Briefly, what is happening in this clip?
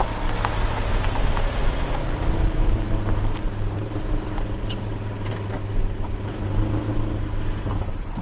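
Toyota HiAce van's engine running as it rolls in over a gravel lakeshore with tyre noise.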